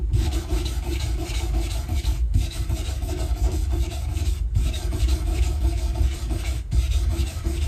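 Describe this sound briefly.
A rag rubbing back and forth along the bare fretboard and frets of an Epiphone Casino guitar, cleaning it with the strings off. The rubbing is faint and steady.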